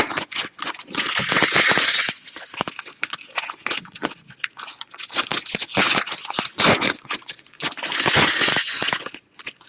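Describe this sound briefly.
Foil wrappers of trading-card packs crinkling and tearing as the packs are opened by hand, in repeated bursts, along with cards being handled.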